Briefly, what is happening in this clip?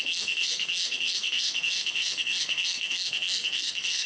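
An insect calling with a shrill, rapidly pulsing buzz.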